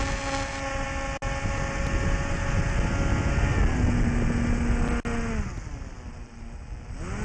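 Small electric RC airplane's motor and propeller whining steadily over wind noise. The pitch steps down about three and a half seconds in and falls away about five and a half seconds in as the throttle comes off, then rises again near the end as power comes back on. A few brief sharp dropouts break the sound.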